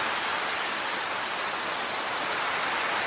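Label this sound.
cricket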